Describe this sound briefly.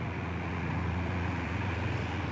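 Cummins ISL diesel engine of an Orion VII transit bus pulling away and accelerating.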